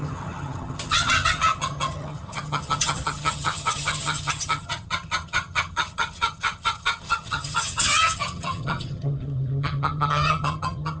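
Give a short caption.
Backyard chickens clucking in rapid, steady runs, with a few short, louder calls standing out.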